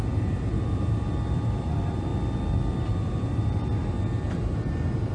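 Steady cabin noise inside a Boeing 737-800 climbing out after takeoff: a low rumble of the CFM56-7B turbofan engines and airflow, with faint steady engine tones above it.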